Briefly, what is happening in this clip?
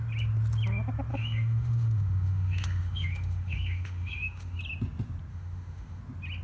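Backyard hens clucking and chirping in short bursts of small high calls while they peck, with scattered sharp taps.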